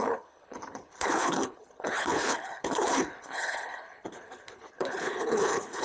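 Cardboard shipping box being handled and pried open: irregular scraping and rustling of cardboard, with two sharp clicks about a half and one and a half seconds in.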